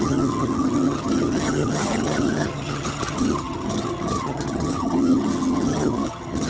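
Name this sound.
motorcycle engine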